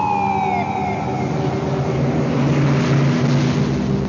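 Emergency vehicle siren falling in pitch and fading out within the first second, over a steady low drone and a swelling rush of noise about three seconds in.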